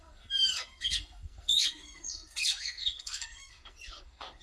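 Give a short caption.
A caged flock of Indian ringneck parakeets squawking.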